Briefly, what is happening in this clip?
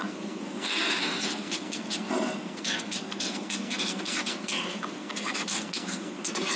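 Felt-tip marker writing on paper: quick runs of short scratchy strokes.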